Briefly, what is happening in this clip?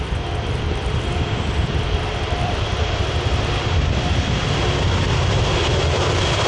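Boeing 747 Shuttle Carrier Aircraft's four Pratt & Whitney JT9D turbofans at takeoff power during the takeoff run.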